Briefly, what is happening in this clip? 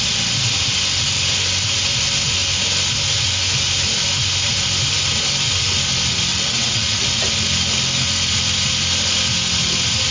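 Steady machinery noise.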